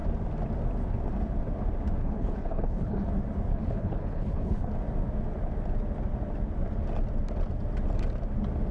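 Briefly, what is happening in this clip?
Jeep Wrangler driving slowly on a rough dirt track: a steady engine and drivetrain drone.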